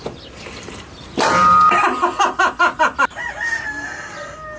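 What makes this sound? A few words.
rooster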